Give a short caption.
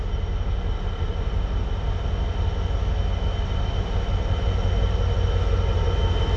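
GB Railfreight Class 66 diesel locomotive.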